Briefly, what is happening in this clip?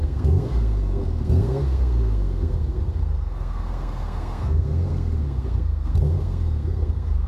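Mercury Cougar's exhaust, a 2.5-inch Trubendz cat-back with a Dynomax Super Turbo muffler, as the parked car's engine is revved in repeated throttle blips from idle.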